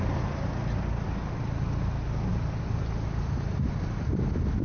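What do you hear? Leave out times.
Road traffic: a car drives by.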